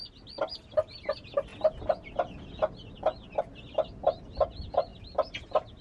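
Mother hen clucking steadily, about three low clucks a second, over the constant high peeping of her young chicks gathered around her.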